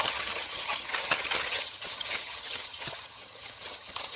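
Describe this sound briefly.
Dry corn stalks and leaves rustling and crackling as they are pushed through and handled, with sharp snaps and crackles every so often.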